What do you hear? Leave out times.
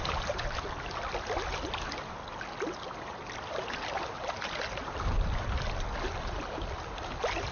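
River water lapping in small ripples, a steady wash broken by many small irregular splashes.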